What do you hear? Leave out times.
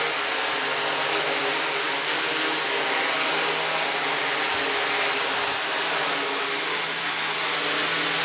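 Small quadcopter's four electric motors and propellers running steadily as it hovers, with a thin high tone over the buzz.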